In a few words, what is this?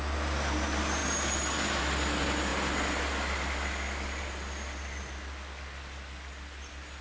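vehicle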